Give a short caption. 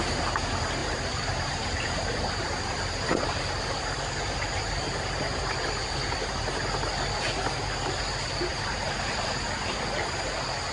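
Insects droning steadily in the undergrowth at two high pitches over a soft hiss, with two short sharp knocks.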